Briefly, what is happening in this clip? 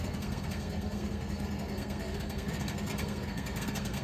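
Diesel-electric freight locomotive engine idling with a steady low rumble.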